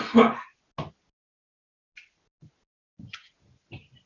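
A man clearing his throat: two short rasps in quick succession, then a fainter one about a second later.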